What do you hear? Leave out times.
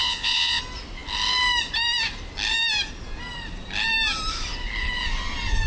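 Black cockatoo calling.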